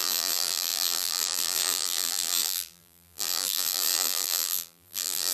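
Coarse emery nail file rasping across a dog's claw in quick, short back-and-forth strokes, several a second. It stops briefly about three seconds in and again near the end.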